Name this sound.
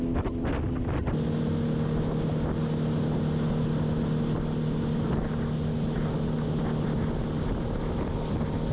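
outboard motor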